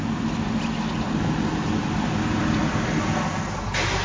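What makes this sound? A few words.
car engine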